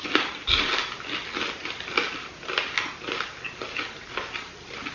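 A person chewing a mouthful of crunchy candy-coated popcorn close to the microphone: crisp crunches about two a second, growing softer toward the end.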